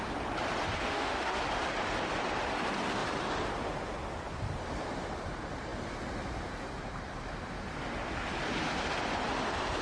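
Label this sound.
waves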